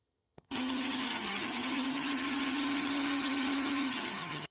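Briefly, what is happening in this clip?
Electric mixer grinder running with its steel jar, grinding chilli and spices into a wet masala paste. A click as it is switched on.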